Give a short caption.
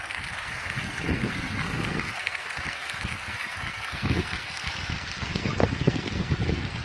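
Spring water running from a pipe into a concrete trough and spilling off as a steady trickling brook.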